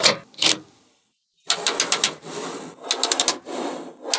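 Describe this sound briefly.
Small magnetic balls snapping against each other.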